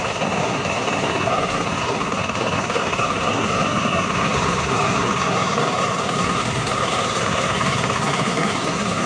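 Two-wheel hand tractor's single-cylinder engine running steadily under load with a rapid, even beat as its cage wheels churn through the flooded paddy mud.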